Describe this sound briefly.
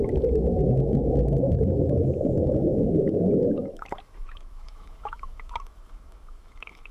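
Exhaled scuba bubbles rushing over an underwater camera housing as a diver ascends.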